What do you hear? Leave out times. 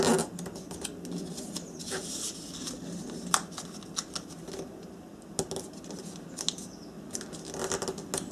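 Origami paper being folded by hand: irregular rustling and scraping as fingers press and run along the creases, with scattered sharp clicks of the paper against the wooden tabletop.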